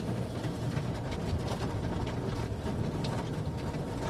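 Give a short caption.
Automatic tunnel car wash heard from inside the car: a steady machinery rumble.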